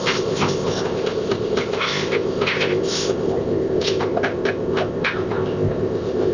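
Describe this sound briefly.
Vegetable gopchang (pork intestines with glass noodles and cabbage) sizzling on a flat iron griddle while metal spatulas scrape and clack against the plate, tossing and scooping the food. A steady hum runs underneath.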